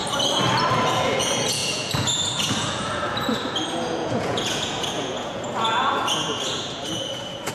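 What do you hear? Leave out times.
Basketball game play on a wooden gym floor: the ball bouncing and thudding, sneakers squeaking in short high squeals, and players calling out, all echoing in a large hall.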